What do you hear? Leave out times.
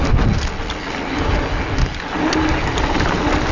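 Mountain bike rolling fast down a dirt forest trail: tyre noise on dirt and gravel with scattered clicks and rattles from the bike, over a low rumble of wind on the microphone.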